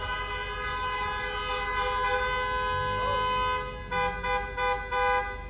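Car horns honking in backed-up, stalled traffic. A long horn blast is held for about four seconds, then four short, sharp honks follow in quick succession.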